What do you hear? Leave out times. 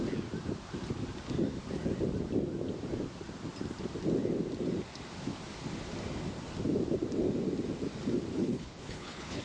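Wind buffeting the microphone in gusts over choppy, lapping water.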